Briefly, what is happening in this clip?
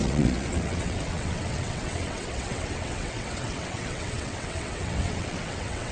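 Steady rain falling during a thunderstorm, with thunder rumbling low.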